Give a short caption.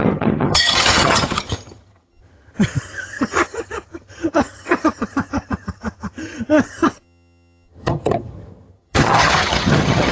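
A glass pendant lampshade over a pool table shatters, with a loud crash and glass shards clattering down onto the table. Young men's rapid, pulsing laughter and shouting follow.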